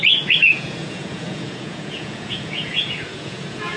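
A caged songbird calling: four loud, quick chirps right at the start, then a softer, scattered run of chirps about two to three seconds in.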